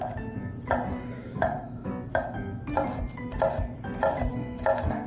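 Kitchen knife chopping cabbage and carrot on a wooden cutting board: a steady knock of the blade on the board about every two-thirds of a second, starting about a second in.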